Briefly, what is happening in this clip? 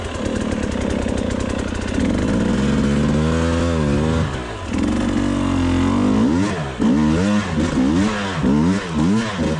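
Enduro dirt bike engine revving up and down in repeated short throttle bursts while the bike is ridden slowly through a rough creek gully.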